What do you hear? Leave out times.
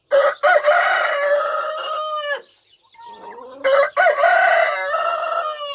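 Rooster crowing over and over.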